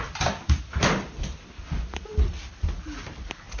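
Footsteps and handling knocks of people walking across the floor while carrying a hand-held camera: a run of irregular short thumps, two or three a second.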